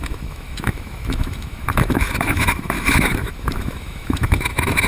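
Wind rumbling on a body-worn action camera's microphone, with irregular dull thumps and rustles from the wearer walking on sand.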